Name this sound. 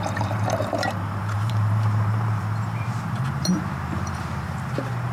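pouring wine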